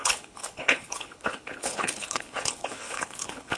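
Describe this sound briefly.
Close-miked biting and chewing of a Krispy Kreme original glazed doughnut: repeated bites and mouth chewing with many small, irregular clicks and crackles.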